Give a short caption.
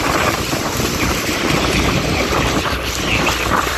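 Wind buffeting the microphone over the steady rush of the waterfall and its spray.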